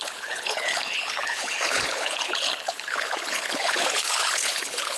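River water splashing and running as a hooked trout is brought in, with scattered clicks and a knock about two seconds in.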